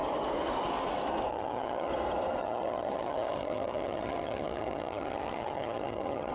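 Electric motors and geared drivetrains of 1/10-scale RC crawlers running steadily as they churn through sticky mud.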